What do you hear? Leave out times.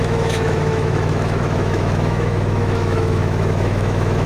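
Cub Cadet Ultima ZT1 42 zero-turn mower's engine running steadily under load while the machine pushes a front-mounted snow plow blade through snow.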